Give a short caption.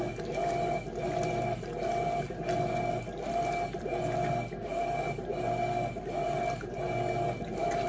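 Electrolux LT12F top-loading washing machine agitating a load in water.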